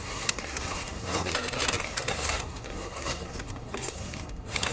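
Paper takeout bag and food wrappers rustling and crinkling as food is unpacked by hand, with scattered irregular clicks and taps.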